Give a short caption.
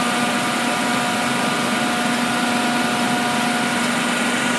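CK6031B heavy-duty face lathe running with a big drum workpiece chucked: a steady mechanical hum with several constant whining tones from its drive.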